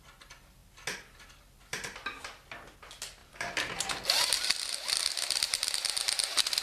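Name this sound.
impact driver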